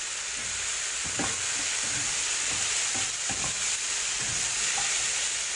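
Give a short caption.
Cubed squash and vegetables sizzling steadily in a stainless steel frying pan as they sauté. A slotted spatula stirs them, knocking and scraping against the pan irregularly.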